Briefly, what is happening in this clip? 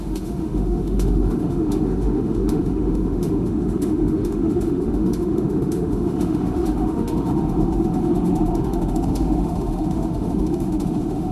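Gravity-fed wood pellet burner running: a steady rumble of the fan-driven pellet fire and its 12-volt exhaust fan, with faint ticks and crackles.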